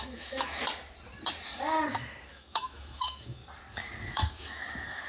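A kitchen knife clicking against a plate as a dragon fruit is cut into cubes: several short, sharp clicks spread out, the loudest about four seconds in, with brief murmured voice sounds between them.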